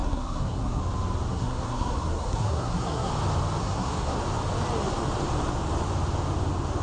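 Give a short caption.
Sea Ray 340 cruiser's inboard engines running steadily at cruising speed, a constant low drone under a rush of wind and water, heard from inside the canvas-enclosed helm.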